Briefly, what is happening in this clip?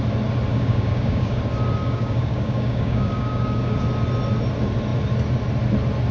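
EXO commuter train heard from inside a passenger coach: a steady low rumble and hum as it rolls slowly into the station.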